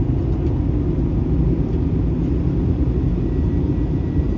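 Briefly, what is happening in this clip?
Steady cabin noise of an Airbus A321-211 in flight: a deep, even rumble of engines and airflow with a faint steady hum above it.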